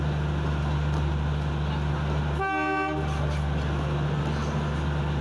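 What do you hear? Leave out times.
Heritage train moving slowly, with a steady low engine drone throughout.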